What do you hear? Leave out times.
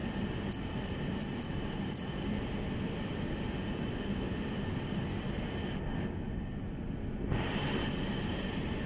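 Hair-cutting scissors snipping through short hair in quick runs of sharp little clicks, with pauses between the runs, over a steady background hiss.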